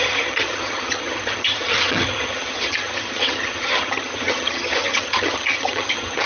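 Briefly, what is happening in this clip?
Close-up eating sounds: chewing with many short, irregular mouth clicks and smacks as rice and meat are eaten by hand.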